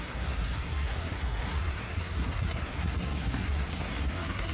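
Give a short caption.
Steady heavy rain falling.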